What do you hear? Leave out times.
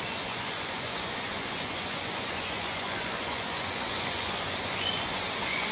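Chorus of insects droning steadily at a high pitch.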